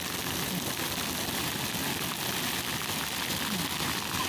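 Splash pad fountain jets spraying and splashing onto wet concrete, a steady hiss of water, with faint voices in the background.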